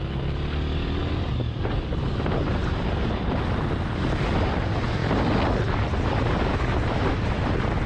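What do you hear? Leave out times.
Small motorcycle engine running while riding, heard from the rider's seat, with wind rushing over the microphone.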